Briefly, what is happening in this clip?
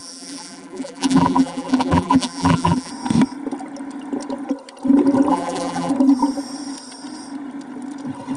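Water noise: a steady low hum with a sloshing, bubbling wash that swells several times into louder irregular surges.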